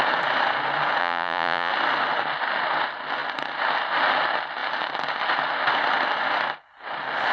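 Tecsun PL-680 radio's speaker giving out steady AM-band static and crackle while tuned to 540 kHz medium wave. The static cuts out briefly near the end.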